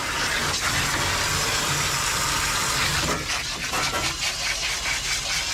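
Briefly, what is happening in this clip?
Water spraying steadily from a bathing-hose nozzle as it is worked through a wet husky's coat in a stainless steel tub, with a low steady hum beneath.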